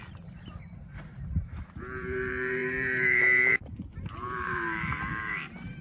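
Tethered cattle mooing: three high-pitched moos, a short one at the start, a long one about two seconds in that gets louder and cuts off suddenly, and another about four and a half seconds in.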